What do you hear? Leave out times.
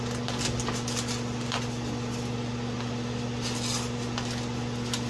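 A steady low electrical hum, with scattered light taps and rustles as pastry-wrapped sausages are picked off parchment paper and set onto a paper plate.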